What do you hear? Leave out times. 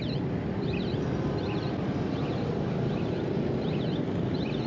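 Steady motorbike riding noise in heavy city traffic: the engine, the wind and the running of surrounding motorbikes and cars.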